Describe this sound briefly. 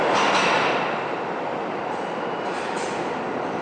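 Pullman-Standard R46 subway train departing an underground station.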